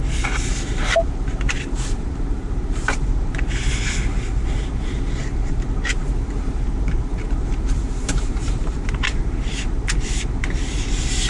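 Plastic card squeegee sliding and scraping over a wet, soapy screen protector on a car touchscreen: a few faint strokes and light clicks over a steady low hum.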